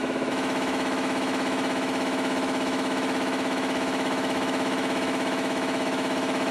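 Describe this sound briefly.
Matsubara CMH 114A reciprocating marine air compressor running steadily under its electric drive motor.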